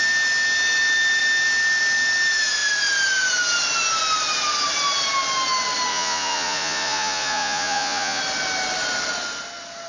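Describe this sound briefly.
General Electric F110-GE-100 turbofan, uninstalled on a test stand inside a hush house, spooling down.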